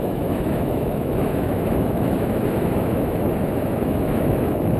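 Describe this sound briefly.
Wind rushing over an action camera's microphone: a steady low rushing noise that swells and eases slowly.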